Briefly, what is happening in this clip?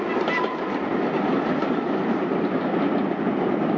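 Steam train running past: a BR Class 2MT 2-6-2T tank engine working steam with coaches.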